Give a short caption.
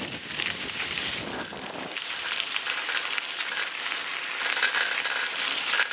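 Bicycle tyres rolling over a gravel trail strewn with dry leaves: a steady crackling crunch.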